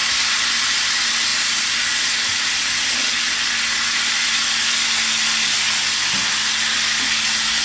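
Peppers frying in a covered pan on maximum heat: a steady, loud sizzling hiss.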